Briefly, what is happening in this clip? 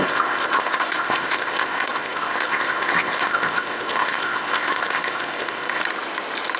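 Underwater ambience picked up by a camera in a waterproof housing on a speargun: a steady hiss dotted with many fine crackling clicks.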